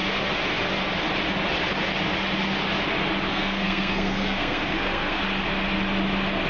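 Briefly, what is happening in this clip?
Snack-pellet production line machinery running: a loud, steady whirring noise with a constant hum.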